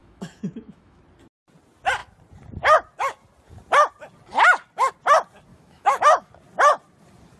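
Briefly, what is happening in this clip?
Dogs barking.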